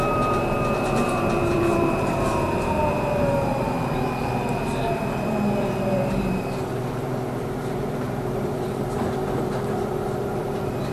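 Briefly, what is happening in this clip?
Trolleybus running, heard from inside.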